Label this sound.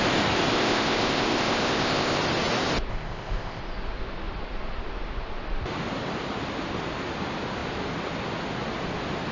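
stream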